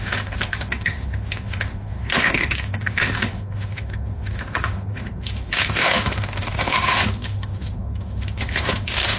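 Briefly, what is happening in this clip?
Thin plastic film of a sealed prosciutto pack crinkling and crackling as it is peeled open by hand: irregular clusters of sharp crackles over a low steady hum.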